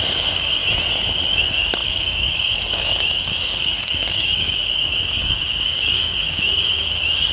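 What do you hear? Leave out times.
Wood campfire crackling under steaks on a wire grill grate, with scattered small pops. Behind it runs a steady high-pitched frog chorus from the pond, a continuous trill that never lets up.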